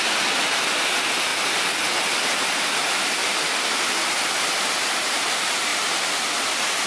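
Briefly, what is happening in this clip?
Waterfall rushing steadily.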